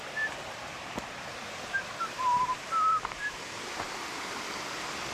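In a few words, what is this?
creek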